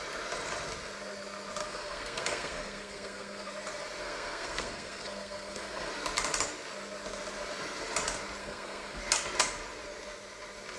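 Electric hand mixer running steadily, its beaters whisking a thick mixture in a stainless steel bowl. A few sharp knocks come as the beaters strike the metal bowl, the loudest two a little past the middle.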